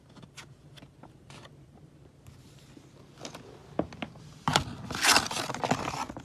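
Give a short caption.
Handling of paper and cardboard: scattered light clicks and page flicks as an instruction booklet is leafed through.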